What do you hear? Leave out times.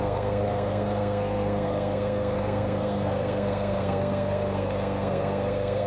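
Gasoline walk-behind rotary lawn mower engine running at a steady speed while mowing grass.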